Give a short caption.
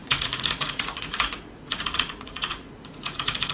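Fast typing on a computer keyboard.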